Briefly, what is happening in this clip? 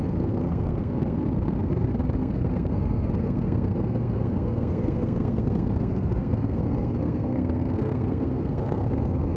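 A large group of motorcycles riding slowly together, many engines running at once in a dense low rumble, with pitch rising and falling now and then as bikes rev, and a few sharp clicks.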